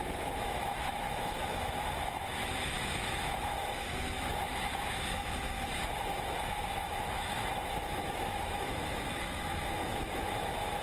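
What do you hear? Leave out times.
Arctic Cat ZR 4000 RR snowmobile running steadily at speed across lake ice, heard from the rider's seat: engine and studded track make a loud continuous drone with a steady whine on top.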